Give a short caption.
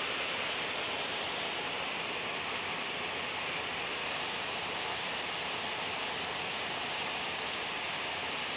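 Homemade gas turbine jet engine running at full power.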